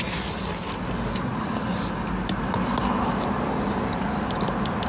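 A plastic dessert cup being handled, with three sharp clicks about two and a half seconds in, over a low steady hum.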